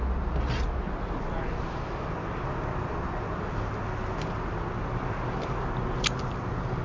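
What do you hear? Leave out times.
Steady low background noise with a few short, sharp clicks and taps.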